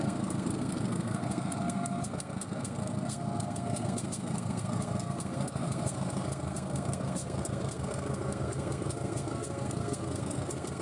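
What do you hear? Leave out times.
Two CC 201 diesel-electric locomotives hauling a container freight train past: a steady diesel engine rumble with the wheels clicking over the rails.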